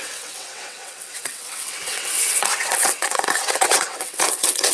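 Small parts of a diecast toy model being handled on a work surface: a quiet start, then a run of light, uneven clicks and taps from about halfway through.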